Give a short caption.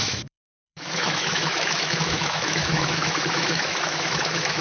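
Steady hiss and patter of a thin waterfall at low flow, dropping clear of the rock face and splashing onto the stones below.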